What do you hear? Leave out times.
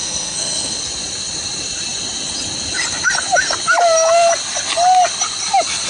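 Hunting dogs whining and yelping faintly.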